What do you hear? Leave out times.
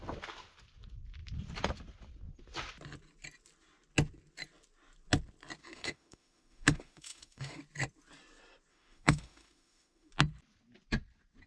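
Digging in stony ground.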